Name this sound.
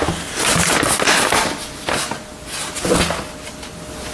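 paper bag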